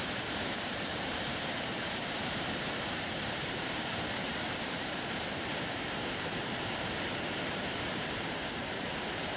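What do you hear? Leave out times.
Loud, steady roar of a waterfall, white water pouring over rock ledges.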